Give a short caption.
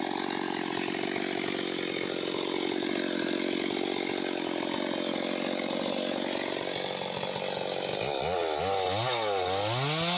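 Two-stroke chainsaw cutting into a tree trunk during felling.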